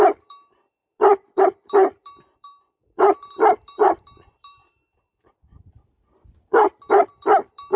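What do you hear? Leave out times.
Young black-and-tan livestock guardian dog barking in quick runs of three to five barks, with short pauses between the runs.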